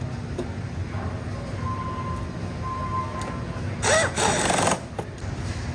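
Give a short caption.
Steady low hum of an assembly floor.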